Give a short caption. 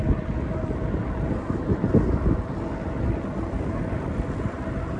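Wind rushing over the microphone of a moving bicycle, with its tyres rolling on asphalt and a faint steady whine.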